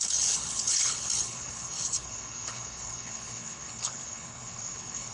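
Engine-bay dipstick being drawn out of its tube, giving a few sharp metal clicks and scrapes, the loudest a quarter second in and smaller ones around one, two and four seconds. A steady high chirring of crickets runs underneath.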